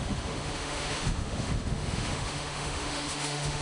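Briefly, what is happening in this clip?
Aircraft engines running on a carrier flight deck: a loud, steady hum with a hiss over it. An uneven low rumble of wind on the microphone comes and goes.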